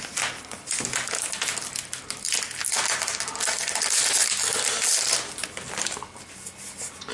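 Foil booster-pack wrapper crinkling as it is handled, a run of rustling crackles that is loudest about three and a half and four and a half seconds in, then dies down to faint handling.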